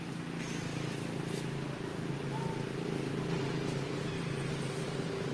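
A motor running at a steady low hum, with one faint short chirp about two and a half seconds in.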